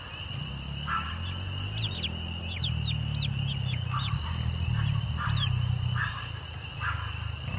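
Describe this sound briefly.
Young pullets peeping.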